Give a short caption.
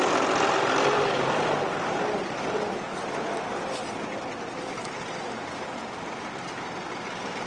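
Vintage Fordson tractor engines running as the tractors drive past one after another, the sound swelling as each one comes close and fading between them.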